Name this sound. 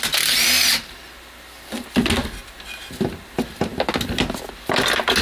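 impact driver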